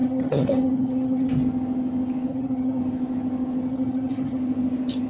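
A metal spoon scraping and clinking against a steel bowl while mixing gram-flour pakora batter: two sharp clinks a little under half a second in and a few lighter taps later. Under it runs a steady low machine hum.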